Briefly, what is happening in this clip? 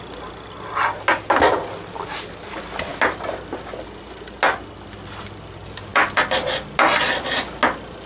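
Metal clicks, clinks and scraping as a hand crimper is handled and squeezed to crimp a lug onto a battery cable, with the tool and terminal knocking on a table.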